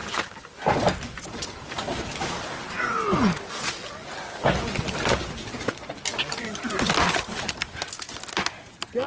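A dead tree rocked back and forth by hand, giving a series of sharp wooden cracks and snaps, the loudest about three-quarters of the way through. A falling groan comes about three and a half seconds in. The trunk is close to breaking.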